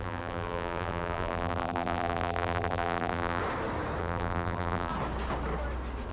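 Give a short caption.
Road traffic: a vehicle passes close by.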